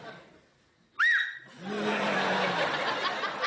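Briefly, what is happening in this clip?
Theatre audience laughter fades almost to nothing.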